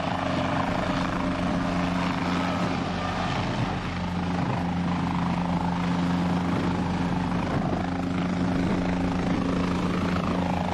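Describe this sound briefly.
Guimbal Cabri G2 training helicopter hovering low: a steady rotor and engine drone with a strong low hum.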